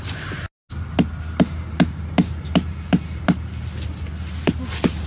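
Wooden stakes being knocked into the ground with a thick wooden branch used as a mallet: a run of seven sharp knocks, about two and a half a second, then a few more spaced-out strikes near the end.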